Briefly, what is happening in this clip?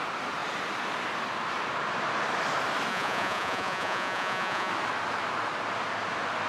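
CFM56-7B jet engines of a taxiing Boeing 737-800 at low taxi thrust.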